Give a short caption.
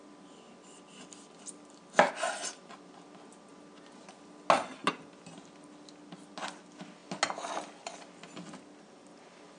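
Chef's knife slicing a tomato on a wooden cutting board: about fifteen to twenty sharp knocks at irregular intervals as the blade cuts through and strikes the board. A faint steady hum runs underneath.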